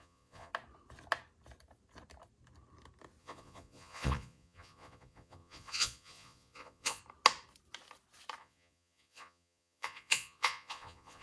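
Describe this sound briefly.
Small scattered clicks and ticks of a hex driver, screws and small parts being handled and fitted into the plastic chassis of a Traxxas Rally RC car.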